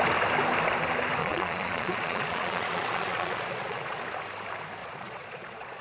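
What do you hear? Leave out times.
Tail of the background soundtrack fading out.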